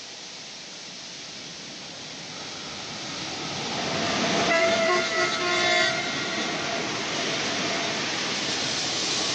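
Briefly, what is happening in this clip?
Freight train running close past.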